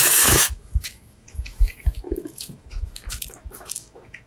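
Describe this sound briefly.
Eating sounds picked up by a handheld microphone held right at the mouth.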